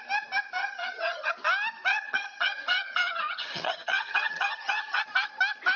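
A teenage boy laughing uncontrollably: a long run of high-pitched, squealing laughs in quick short bursts, about four or five a second.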